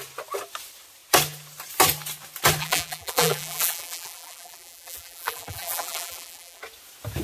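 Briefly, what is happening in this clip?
A blade chopping bamboo.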